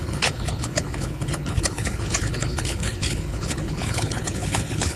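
Golden snub-nosed monkey eating lettuce leaves close up: many quick, crisp crunching and tearing clicks over a steady low rumble.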